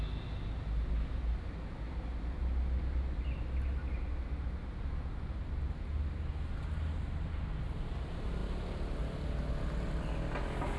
竹北水圳森林公園, Zhubei City - Traffic and birds sound
in the Park entrance, sound of the birds, Running sound, Traffic sound
Hsinchu County, Zhubei City, 復興三路二段82號, 7 May